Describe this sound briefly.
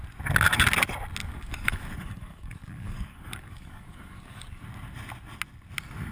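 Skis running through deep powder snow in tight trees: a continuous rough swishing hiss and rumble. Several louder scraping knocks break in.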